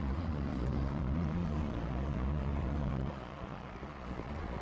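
Low rumble of a vehicle engine running close by, which drops away sharply about three seconds in, leaving a quieter outdoor background.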